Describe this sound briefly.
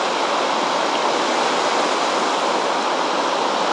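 Rough sea surf breaking on the shore after a storm.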